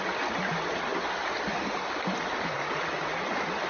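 Mountain creek flowing over rocks: a steady, even rush of water.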